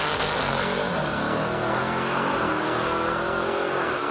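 Supercharged 6.2-litre Hellcat Hemi V8 in a 1968 Dodge Charger at full throttle on a drag-strip pass. The engine note climbs, then drops twice as the eight-speed TorqueFlite automatic upshifts.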